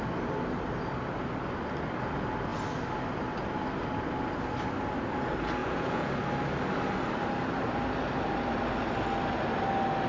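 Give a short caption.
Boeing 777-200ER airliner passing low overhead on approach, its Rolls-Royce Trent jet engines giving a steady roar with a whine that slowly falls in pitch as it goes over.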